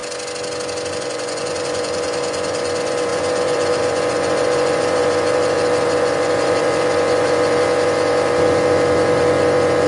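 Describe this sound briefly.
Stuart No. 4 model steam engine running fast on compressed air while being run in, its rapid exhaust beats over the steady hum of a workshop air compressor.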